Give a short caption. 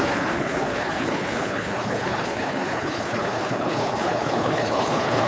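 Steady road and wind noise inside a moving vehicle, with a low engine hum.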